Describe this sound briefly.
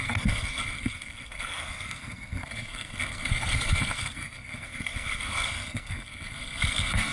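Skis scraping and hissing over packed snow through a run of mogul turns, with irregular sharp knocks and clicks as the skis hit the bumps.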